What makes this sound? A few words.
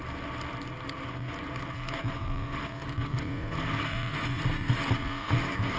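snowmobile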